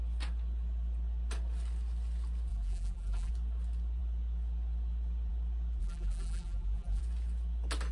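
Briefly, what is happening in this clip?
Steady low hum throughout, with a few brief crinkles of plastic bags and paper being handled.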